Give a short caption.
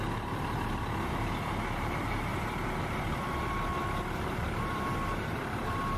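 Concrete mixer truck's diesel engine running steadily, loud and low.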